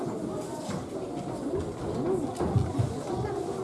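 Young children's voices in a reverberant hall, drawn-out rising-and-falling calls rather than clear speech, with a few low thumps about three seconds in.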